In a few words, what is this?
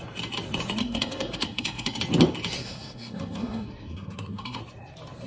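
tapping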